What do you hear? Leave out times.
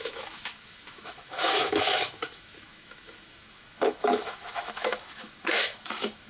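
Hard plastic housing of a Black+Decker LB700 leaf blower being handled: scattered taps, clicks and rubbing of plastic parts.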